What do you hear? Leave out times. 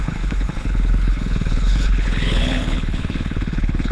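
Dirt bike engine running while being ridden, the revs repeatedly rising and falling with the throttle.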